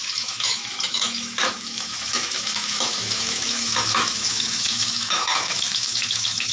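Sliced onion and garlic sizzling in hot oil in a wok while being sautéed, with a metal spatula scraping and clinking against the pan several times as it stirs.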